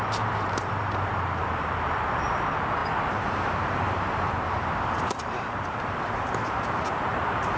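Steady rushing outdoor noise with a low hum, and a single crack of a tennis serve being struck about five seconds in.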